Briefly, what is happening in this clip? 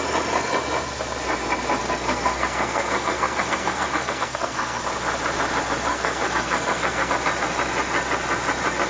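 BMW X3 F25 drivetrain running in gear on a lift with the wheels spinning.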